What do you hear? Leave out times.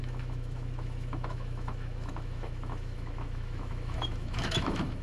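Boat motor running steadily with a low, even hum. Scattered light clicks and knocks sound over it.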